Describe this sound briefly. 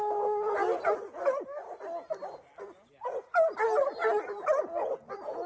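A pack of hounds baying treed at a mountain lion, several voices overlapping.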